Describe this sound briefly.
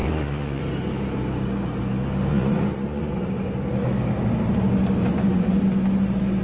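A queue of Ferraris idling and rolling slowly past at low revs: a steady low engine note with a few short rising revs.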